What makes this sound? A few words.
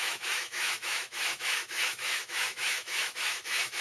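sandpaper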